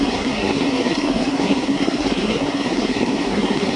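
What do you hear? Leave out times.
A car engine running at a steady idle.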